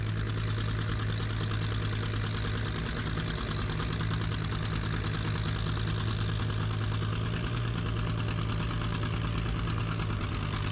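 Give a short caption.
Antique farm tractor engine idling steadily.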